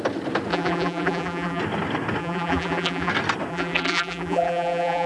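Ravenglass and Eskdale Railway 15-inch gauge steam locomotive working uphill, its exhaust beating rapidly over the rattle of the train. About four and a half seconds in, its steam whistle sounds, a steady blast of several notes at once.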